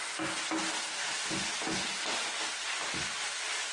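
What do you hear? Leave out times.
Greens frying with a steady sizzle in a stainless steel pot, stirred with a wooden spoon that knocks and scrapes against the pot again and again.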